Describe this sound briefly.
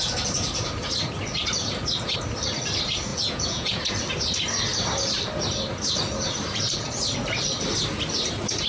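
A flock of house sparrows chirping incessantly while feeding, many short overlapping chirps in dense irregular bursts, with a few wing flutters as birds hop and jostle.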